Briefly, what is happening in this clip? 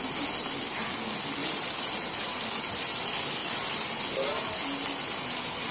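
Raw chicken pieces sizzling in hot oil in a kadai, a steady frying hiss as the moisture on the meat cooks off.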